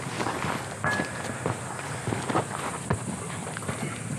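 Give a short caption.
Scattered sharp clicks and knocks from handling a bipod-mounted rifle and shooting bags, with short snatches of low voices.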